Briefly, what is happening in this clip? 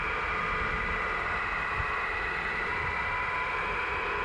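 Tamiya 1/14 scale RC semi trucks running: a steady whine made of several tones that drift slowly up and down in pitch over a rushing hiss.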